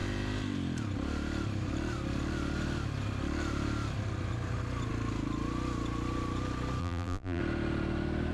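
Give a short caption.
Yamaha TT-R125 dirt bike's single-cylinder four-stroke engine running steadily under way on a dirt track, heard up close from the rider's seat.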